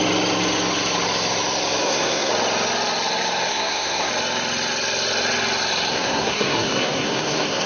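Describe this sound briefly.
K1A1 main battle tank on the move: a steady diesel engine drone under the high whine, squeal and clatter of its tracks as it drives and turns.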